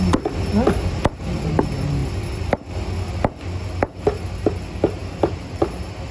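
A butcher's cleaver chopping buffalo meat on a wooden log chopping block: about a dozen sharp strikes at an uneven pace.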